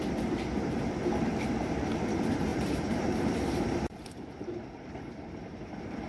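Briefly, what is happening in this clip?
Thunderstorm rain: a steady, loud rushing noise with a low rumble in it and scattered sharp ticks of drops.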